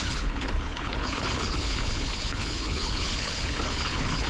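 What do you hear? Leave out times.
Canyon Strive enduro mountain bike riding fast down a dirt singletrack: wind rumbling steadily on the camera's microphone over the sound of tyres rolling on dirt, with scattered knocks and rattles from the bike over bumps.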